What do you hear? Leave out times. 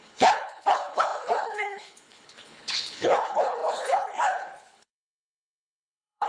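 A dog barking and yipping in quick bursts of short calls.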